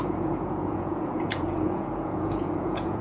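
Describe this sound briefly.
A person chewing food, with a few short sharp clicks of lips and food scattered through, over a steady low hum in the room.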